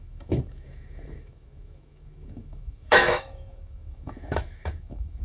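Dry branches and sticks being handled: a few light scattered knocks and one louder, sharp clatter a little over two and a half seconds in.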